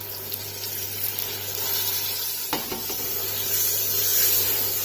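Soaked whole brown lentils pouring into hot fried masala in a steel pressure cooker, sizzling, then stirred with a wooden spatula; the sizzle grows louder about two seconds in, and there is a single knock a little later.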